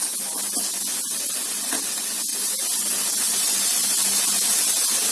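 Mushrooms and onions sizzling in hot oil in a frying pan, a steady hiss that grows a little louder as water is poured into the hot pan.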